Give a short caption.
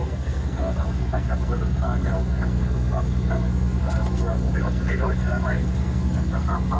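Cabin drone of a Dash 8 Q300 turboprop airliner in cruise: the Pratt & Whitney PW123 engines and propellers make a steady, loud, low hum of several level tones.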